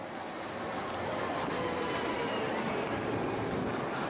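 A single-decker bus drives past close by. Its engine and tyre noise swell toward the middle and then ease off, with a faint thin whine over it.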